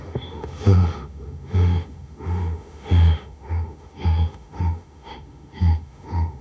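A person making short, repeated grunting vocal sounds, about nine in all, roughly one every two-thirds of a second, voicing toy animals being moved across a carpet.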